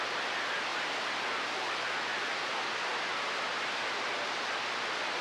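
Steady static hiss from a Galaxy CB radio's receiver with a faint low hum underneath and no voice on the channel, while an incoming signal holds the S-meter near 7.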